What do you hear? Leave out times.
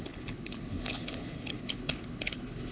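Irregular faint clicks and taps of a Milwaukee press-and-flip utility knife being handled as a new blade is fitted into it.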